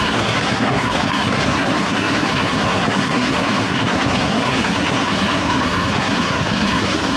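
An engine running steadily at an even speed, with a fast, regular pulsing to its sound.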